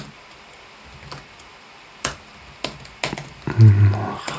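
Computer keyboard keys being typed in short, irregular clicks while a terminal command is entered. A brief low hum comes a little under four seconds in.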